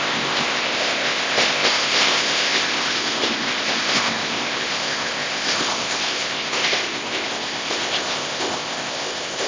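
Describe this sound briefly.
Heavy rain pouring onto a wet paved street: a steady hiss filled with the splashes of countless drops.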